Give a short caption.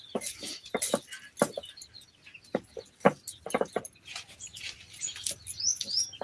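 Irregular knocks and scrapes of a knife working on a wooden chopping block as food is cut by hand.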